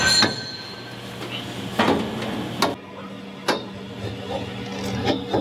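Chromoly roll-cage tubes knocking and clanking against the car's body and floor as the bars are worked into place: a few separate, irregularly spaced knocks over a steady low hum.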